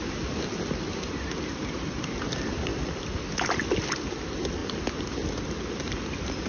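Steady soft patter of light rain and water. A brief cluster of sharp clicks a little under halfway through comes from fishing line and lure being handled.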